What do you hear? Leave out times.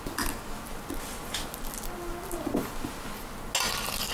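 A metal fork mashes a peeled banana on a ceramic plate with small taps and squishes.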